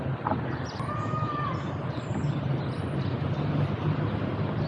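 Urban outdoor ambience: a steady low rumble of distant city traffic, with one short bird call, rising then falling, about a second in.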